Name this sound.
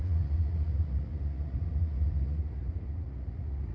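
bus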